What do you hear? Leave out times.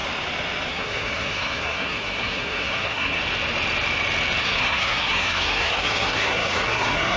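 Farm tractor engines running steadily as a procession of tractors drives past.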